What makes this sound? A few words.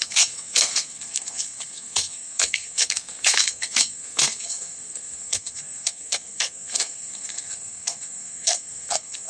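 knife chopping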